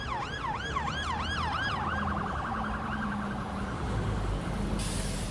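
Emergency vehicle siren sweeping up and down about three times a second, then switching to a faster warble that fades out, over steady street traffic noise. A short hiss comes near the end.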